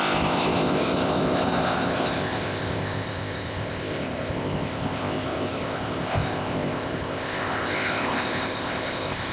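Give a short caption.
Ocean surf breaking and washing up a sandy beach.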